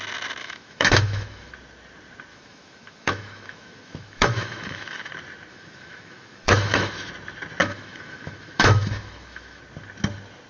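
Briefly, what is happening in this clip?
Fireworks shells bursting: an uneven run of sharp bangs and deeper booms.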